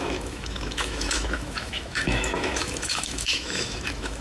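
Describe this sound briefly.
A person slurping soupy noodles in several loud, drawn-in bursts.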